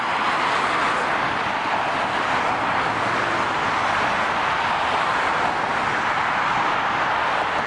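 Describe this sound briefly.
Steady motorway traffic noise from lorries and cars driving past.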